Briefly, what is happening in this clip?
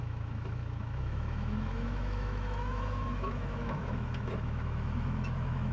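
Case 580 Super K backhoe loader's diesel engine running under load while the front loader bucket works. Its pitch rises and falls in slow swells several times as the machine pushes into brush and lifts it.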